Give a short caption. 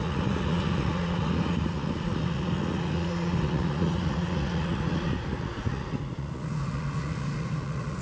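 Boeing 737 airliner's CFM56 turbofan engines running as the jet rolls out along the runway after landing, a steady jet roar over a low hum.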